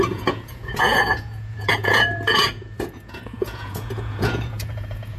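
Serving bowls clinking and rattling against each other as they are handled on a shelf, in several bursts over the first three seconds, one with a brief ringing tone.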